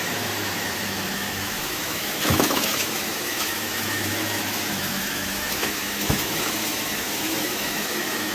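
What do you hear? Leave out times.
Shark upright vacuum running steadily as it is pushed over carpet.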